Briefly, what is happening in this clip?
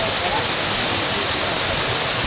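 Small waterfalls pouring down mossy rock into a pool, a steady rush of falling water.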